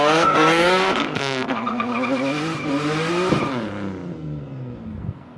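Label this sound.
drifting car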